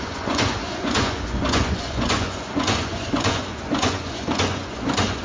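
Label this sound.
turret punch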